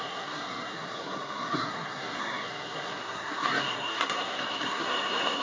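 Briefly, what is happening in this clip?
Electric hand mixer running steadily as it beats cake batter, its motor whine wavering slightly in pitch as the beaters work through the batter.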